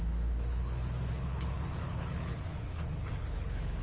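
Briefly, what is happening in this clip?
Caterpillar C15 twin-turbo diesel of a semi-truck heard from inside the cab, running with a deep, steady drone as the truck pulls away under a heavy load of poles. The engine note dips briefly a few times.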